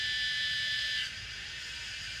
National Chi Nan University, Puli Township - In the woods
Cicadas cry, Bird sounds, Traffic Sound, In the woods, Frogs chirping
Zoom H2n MS+XY